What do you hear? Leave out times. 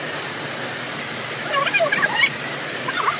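Pressure-washer spray hissing steadily against a carved hardwood headboard, with a low machine hum underneath.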